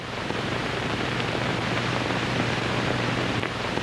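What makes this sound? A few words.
static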